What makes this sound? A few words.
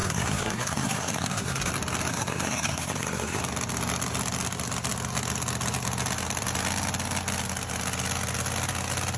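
truck engine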